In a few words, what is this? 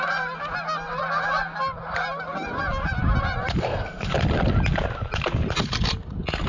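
goose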